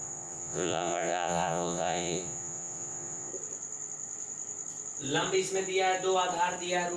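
A man's voice speaking in two short stretches, over a continuous, steady high-pitched tone that never stops or changes.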